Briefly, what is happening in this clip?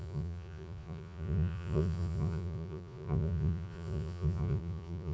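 Boat's Volvo Penta D4-225 diesel engine running steadily at low speed, with water splashing against the hull and scattered small knocks.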